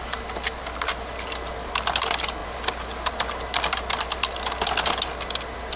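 Typing on a computer keyboard: faint keystrokes in short, irregular runs with pauses between them.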